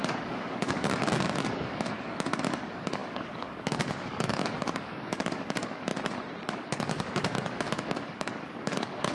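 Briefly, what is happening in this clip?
Aerial fireworks barrage: shell bursts going off in rapid, overlapping succession, a dense continuous run of bangs and crackle with no pause.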